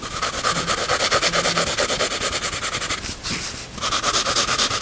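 Pencil scratching on lined notebook paper in rapid back-and-forth sketching strokes, in two runs with a short pause about three seconds in.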